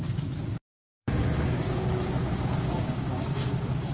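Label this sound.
background noise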